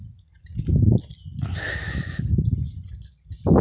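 A man's wordless vocal sounds: a breathy hiss in the middle and a short voiced sound, like a brief laugh, near the end, with low rumbling bumps on the phone microphone.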